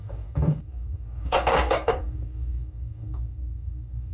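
A short burst of metallic clinks and clatter about one and a half seconds in, after a single knock, with a faint steady hum starting just before it.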